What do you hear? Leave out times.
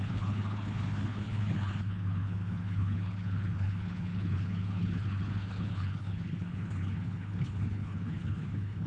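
John Deere tractor's diesel engine running steadily under load while pulling a small square hay baler.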